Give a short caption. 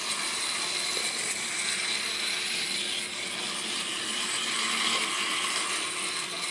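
Capsule Plarail EF58 toy locomotive running on plastic track: its wind-up spring motor's gears whir and its plastic wheels rattle on the rails.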